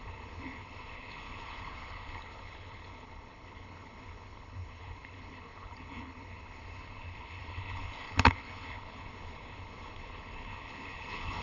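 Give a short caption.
Whitewater surf foam rushing around a kayak as it is paddled out through broken waves, with the paddle blades splashing.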